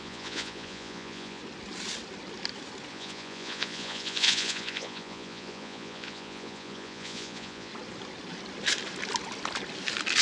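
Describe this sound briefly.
Shallow creek water running steadily, with scattered splashes and sharp clicks of gravel and rocks being scrubbed by hand in a bucket of water under a classifier screen to wash off clinging mud and sand.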